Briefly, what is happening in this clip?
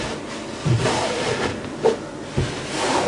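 Thick cotton cloth rustling as it is folded and pressed into a wooden-framed dish, with irregular soft knocks and taps of hands against the dish.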